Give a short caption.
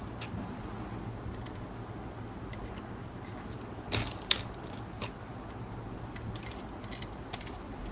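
Parts of a 1:24 scale Maisto Ferrari Enzo die-cast model being handled and fitted together by hand: scattered sharp plastic clicks and taps, a few of them louder.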